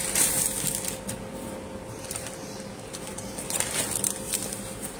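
Clear plastic packaging on folded suit fabrics crinkling and rustling in short bursts as the packs are picked up and shifted, busiest near the start and again about four seconds in.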